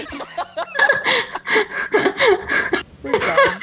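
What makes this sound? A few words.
laughter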